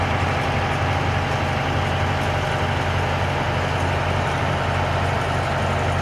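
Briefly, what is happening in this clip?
Fire truck engine running steadily at the pump panel, a loud constant low hum with a faint steady whine above it.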